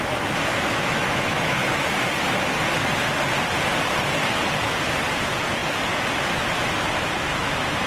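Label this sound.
wind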